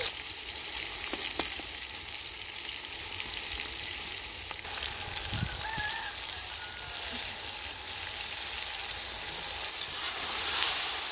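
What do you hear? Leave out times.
Chopped tomatoes and onions sizzling as they fry in hot oil in a large aluminium pot, the base of a shorwa soup, with a ladle stirring and scraping against the pot now and then.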